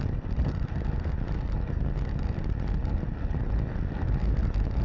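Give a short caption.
Steady low rumble of wind on the microphone of a camera riding on a recumbent bicycle at speed.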